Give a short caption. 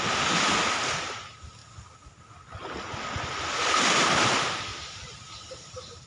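Small sea waves breaking and washing up the beach in three rushes of surf, each swelling and fading.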